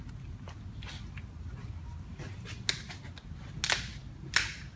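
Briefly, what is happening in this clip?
Plastic pails and containers being handled on a workbench: scattered light clicks and knocks.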